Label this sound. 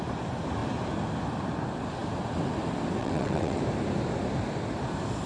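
ocean waves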